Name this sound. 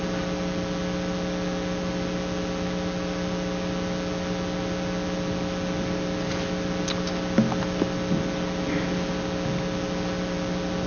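mains hum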